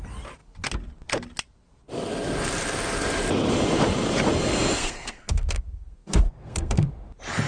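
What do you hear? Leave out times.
Dyson V7 Animal cordless vacuum cleaner running in three stretches, a steady rushing suction with a high whine; in the first stretch the whine dips in pitch and rises again. Between the stretches come runs of irregular knocks and thuds.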